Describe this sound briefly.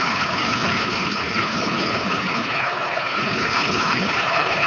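Kymco Agility City 125 scooter's single-cylinder engine running at a steady cruising speed, with a steady whine and wind and road noise on the helmet-mounted action camera.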